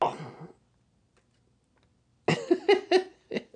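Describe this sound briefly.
A man's short pained exhale.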